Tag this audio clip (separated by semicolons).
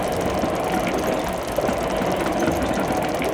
machine; squeaky; mechanical; tank; motorized